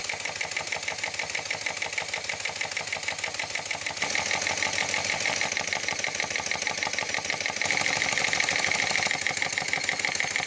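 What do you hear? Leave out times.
Model steam engine running fast with a loud, rapid mechanical clatter. The engine has just been refurbished, and the owner found the noise eased the longer it ran.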